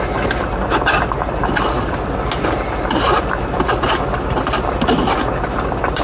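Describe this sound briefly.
Cooked rigatoni being pushed off a mesh strainer with a wooden spatula and dropping into a pot of tomato cream sauce: a string of soft, irregular pats and taps.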